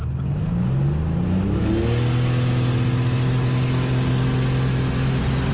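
Buick Grand National's turbocharged 3.8-litre V6 heard from inside the cabin, its pitch rising over about a second and a half as the car accelerates, then holding steady at cruising speed. Road and wind noise fill out and grow louder once the engine settles.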